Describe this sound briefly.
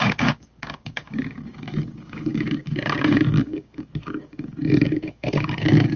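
Diamond painting.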